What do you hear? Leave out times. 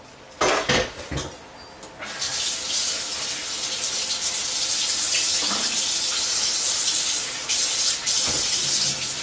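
A few knocks.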